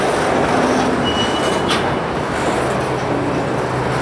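Kansas City Southern freight train rolling by, a steady rumble and rush of wheels on rail, with a brief thin high wheel squeal about a second in that ends in a click.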